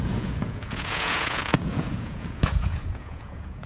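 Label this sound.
fireworks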